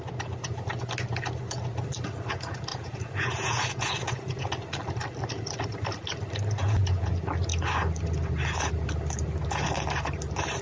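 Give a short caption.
Close-miked chewing and biting of soft, chewy tteokbokki rice cakes and glass noodles in spicy mala sauce, with many irregular wet mouth clicks and smacks.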